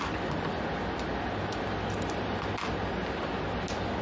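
A few short, sharp clicks and knocks from handling a small model glow engine and its parts: a loud one just after the start, another a little before three seconds, and two faint ones near the end, over a steady low hum.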